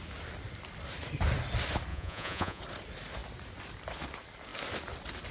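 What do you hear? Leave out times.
Footsteps pushing through tall weeds and brush.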